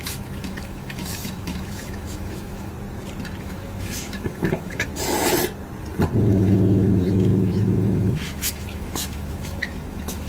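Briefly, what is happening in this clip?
Cats eating tuna from steel bowls, with faint scattered clicks of chewing and licking.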